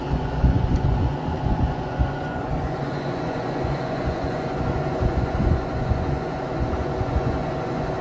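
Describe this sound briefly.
Vertical milling machine's spindle running steadily with an end mill cutting an aluminium ring.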